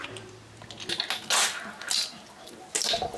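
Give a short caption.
Eggs being cracked into a ceramic bowl one after another: sharp cracks and clicks of shell, with the wet sound of egg dropping in. The loudest crack.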